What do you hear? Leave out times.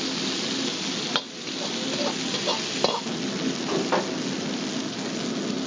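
Stir-frying in an iron wok over a high-powered gas burner: food sizzling continuously while the metal ladle clinks and scrapes against the wok.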